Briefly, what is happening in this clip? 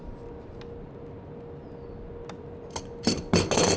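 Metal hand tools clinking: a light click.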